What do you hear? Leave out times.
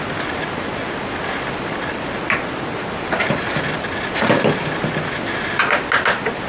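Small clicks and taps of a screwdriver and hands working on the plastic underside of an Asus K75VJ laptop, spaced irregularly.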